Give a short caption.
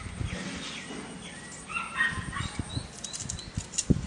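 Plastic pan-tilt bracket and micro servo handled and pressed together by hand.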